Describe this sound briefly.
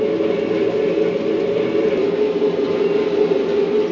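N-scale model trains running on the layout.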